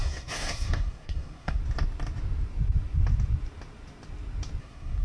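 Cardboard box being handled and held open: a brief rustle near the start, then scattered light clicks and taps of fingers on the cardboard over low dull bumps.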